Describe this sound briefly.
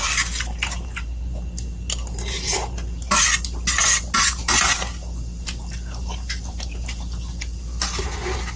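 Eating sounds: a metal spoon clinks and scrapes against a metal lunchbox tin while noodles are scooped up, with chewing.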